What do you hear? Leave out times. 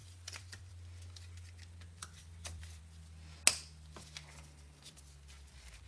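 Gloved hands handling plastic wiring connectors and hoses in a car's engine bay make scattered light clicks and rustles.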